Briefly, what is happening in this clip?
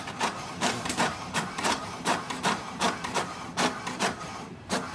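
HP DeskJet 4252e inkjet printer printing a page. The paper feed starts with a whirr.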